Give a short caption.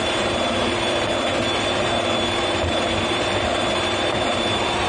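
Krups stand mixer running steadily, its twin beaters whipping egg whites with cream of tartar: an even motor whine with a thin high tone on top.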